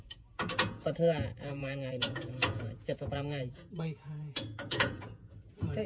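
Irregular sharp metal clicks and pitched, bending creaks from the three-point hitch of a tractor-mounted disc plough, which is being worked and adjusted by hand.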